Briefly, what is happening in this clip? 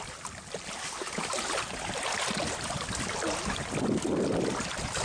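Wind buffeting the microphone, with small waves lapping against an inflatable boat's pontoons, in an uneven, gusting rush.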